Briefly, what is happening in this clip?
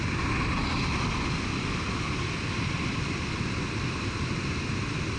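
Steady rushing of a small waterfall pouring down a rock face, running high after heavy autumn rains.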